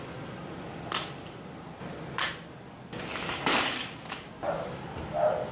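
Objects being handled and packed into a fabric shoulder bag: a string of scattered knocks, clicks and rustles, some short and sharp, with a longer rustle about three and a half seconds in.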